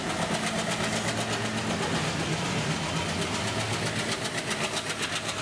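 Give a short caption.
WDG-3A diesel-electric locomotive's ALCO 16-cylinder engine working hard at full power as it accelerates a long passenger train, growing louder as it approaches and passes, with a faint high whine rising in pitch.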